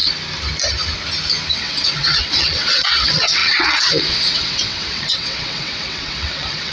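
Metal fork and spoon clinking and scraping against a ceramic plate as food is cut and picked up, in scattered light clicks, with a brief louder noise about three and a half seconds in.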